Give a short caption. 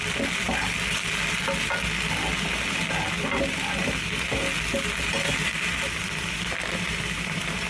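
Kimchi fried rice sizzling in hot oil in a frying pan, stirred with a wooden spatula, with scrapes and taps of the spatula throughout. A few sharp clicks come first.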